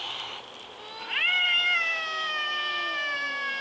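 Domestic cat yowling at another cat over food: a short breathy sound, then about a second and a half in a long drawn-out yowl that rises sharply and then slowly falls in pitch, held to the end.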